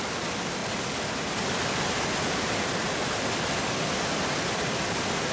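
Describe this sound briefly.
The Gastein waterfall in flood, swollen by snowmelt and heavy rain: a loud, steady rush of white water pouring down the rocks.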